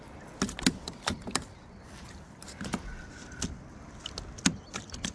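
Irregular sharp clicks and knocks from a fishing rod and reel being handled aboard a plastic kayak, over a low rumble.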